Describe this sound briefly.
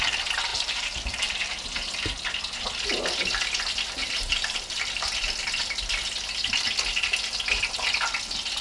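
Brook trout pieces frying in a pan: a steady sizzle of hot oil, with a few faint taps now and then.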